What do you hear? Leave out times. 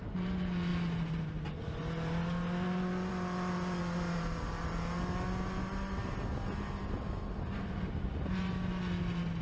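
A 4-cylinder dirt track race car engine running hard at racing speed, heard from inside the cockpit.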